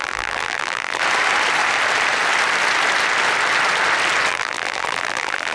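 Large outdoor audience applauding, a dense steady clapping that fades away near the end.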